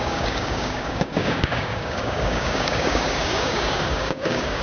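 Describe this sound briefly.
Aerial fireworks shells bursting over a steady background noise.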